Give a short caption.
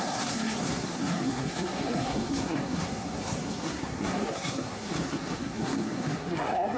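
Steam-hauled passenger coaches rolling slowly past close by, their wheels clicking and clattering over the rail joints.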